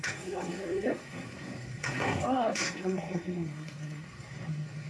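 A steel ladle scrapes and knocks against a stainless-steel kadai while stirring garlic, shallots and spices frying in shallow oil, with a light sizzle. The sharpest knocks come near the start, about two seconds in, and just before three seconds.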